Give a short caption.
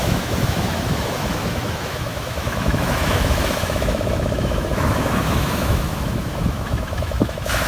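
Surf breaking and washing up a sandy shore, with wind buffeting the microphone.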